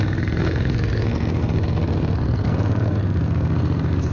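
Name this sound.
motorcycle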